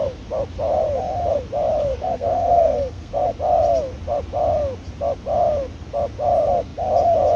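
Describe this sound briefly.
Spotted doves cooing.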